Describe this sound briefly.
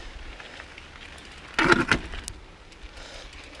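Mountain bike rolling along a dirt singletrack, with steady trail and wind noise on the handlebar camera's microphone.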